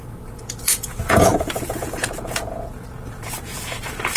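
A paper mail envelope being opened by hand. A sharp snap comes about a second in, then a short rasping stretch of paper noise that trails off into fine rapid ticks, and light paper clicks come near the end.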